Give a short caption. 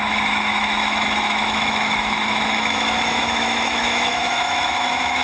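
Sportbike engine running at fairly steady revs, its pitch rising and falling gently, over wind and road noise.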